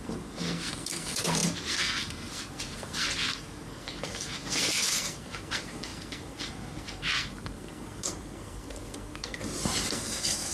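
Scattered clicks, light knocks and scrapes of a steel tape measure being handled against the panels of a homemade horn speaker cabinet. There is a longer scrape about four and a half seconds in and a stretch of rustling hiss near the end.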